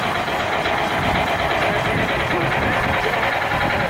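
A small engine running steadily with an even, fast pulse.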